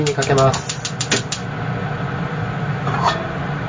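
Gas hob burner being lit: its igniter clicks rapidly for about a second and a half until the flame catches. A short scrape or knock comes near the end.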